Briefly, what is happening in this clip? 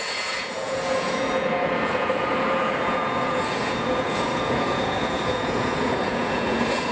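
Locomotive-hauled passenger train coming into a curved station track.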